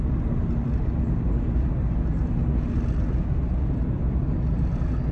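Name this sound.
car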